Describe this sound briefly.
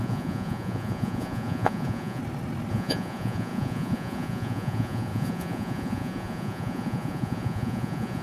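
Steady low hum of a kitchen range-hood extractor fan running, with a few faint pops and ticks from diced beef frying in a pan.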